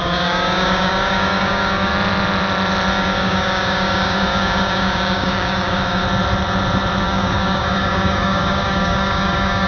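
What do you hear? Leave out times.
DJI Phantom 1 quadcopter's electric motors and propellers in flight, heard from its onboard camera: a loud, steady whine with several pitches.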